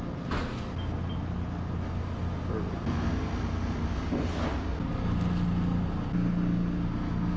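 Steady low machine hum with a couple of sharp clicks, about half a second in and again near the middle; the hum cuts off suddenly near the end.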